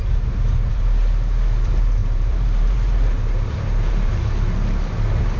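Sport-fishing boat's engines rumbling steadily, with a noisy wash of water and wind over it.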